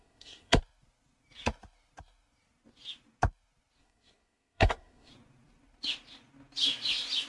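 Computer keyboard being typed on sparsely: single separate key clicks a second or so apart, then a busier stretch of soft clicking and noise near the end.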